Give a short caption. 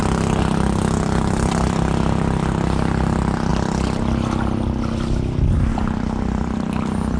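A steady engine drone that slowly fades away.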